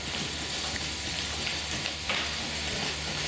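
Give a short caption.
Steady hiss and low hum, with a few faint soft hoof thuds from a horse trotting on sand arena footing.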